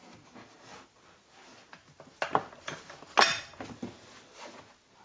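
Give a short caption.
Scattered metallic clinks and knocks from a trolley jack being set in place under a car.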